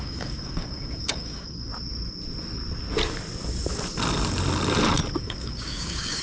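Spinning reel being cranked on a lure retrieve: a sharp click about one and a half seconds in, then a whirring stretch from about three and a half to five and a half seconds in that ends in another sharp click. A steady high insect trill runs underneath.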